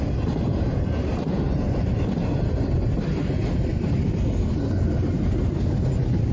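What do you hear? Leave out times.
BNSF intermodal freight train's double-stack and trailer flatcars rolling past: a steady, loud rumble of steel wheels on the rails.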